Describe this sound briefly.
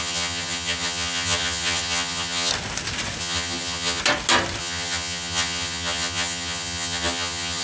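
Brush pile fire burning with a steady crackling hiss, broken by about a dozen sharp, loud pops scattered at irregular intervals.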